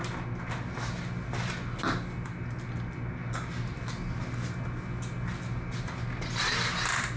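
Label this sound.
cordless drill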